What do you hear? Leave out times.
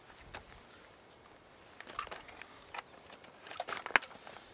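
Scattered sharp metallic clicks and clacks of a gun being handled: magazine and bolt being worked.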